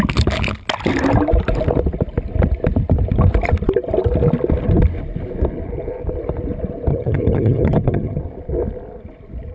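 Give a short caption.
Muffled sloshing and gurgling of seawater around a submerged GoPro camera, with a steady hum underneath and scattered knocks.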